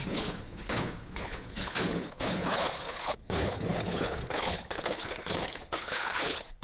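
Hands rummaging through workshop parts in search of nuts: a busy clatter of knocks, scrapes and rattles, with a heavier thump about three and a half seconds in.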